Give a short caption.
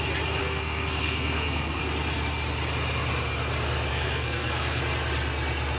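The 5.0 Coyote V8 of a 2019 Mustang is idling steadily on its newly fitted Vortech V3 centrifugal supercharger, in one of its first runs on the new tune.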